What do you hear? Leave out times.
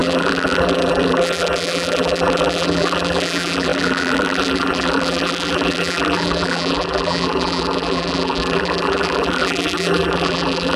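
Beta RR 450 enduro motorcycle's single-cylinder four-stroke engine, close up, revving up and down continuously, its pitch rising and falling with the throttle.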